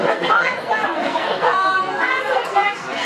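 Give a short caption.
Many people talking at once: overlapping chatter of several voices, none standing out.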